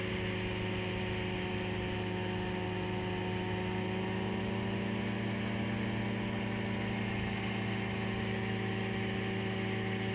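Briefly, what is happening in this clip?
Ultralight trike's engine and propeller running steadily in flight, the engine note wavering slightly in pitch a couple of times, with a steady rush of wind noise over it.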